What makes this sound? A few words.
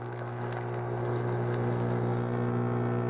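arc furnace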